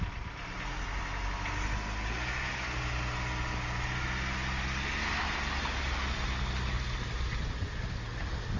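Pickup truck engine running steadily at low revs while towing a boat on its trailer up a ramp, with a steady hiss over it.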